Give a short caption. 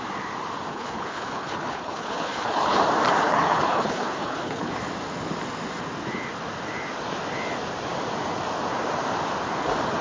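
Ocean surf washing steadily onto a beach.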